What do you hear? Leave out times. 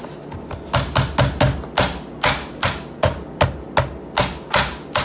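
Hand tapping and pressing on the clear plastic lid of a stamping platform, over clear leaf stamps, to push the inked stamps down onto the card.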